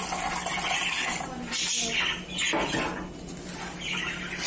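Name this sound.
pouring liquid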